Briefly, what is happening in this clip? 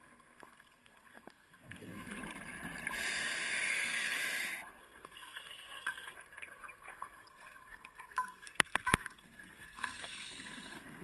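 A diver breathing through a scuba regulator.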